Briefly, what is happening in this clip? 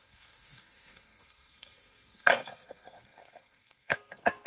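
Food sizzling in a frying pan over a campfire.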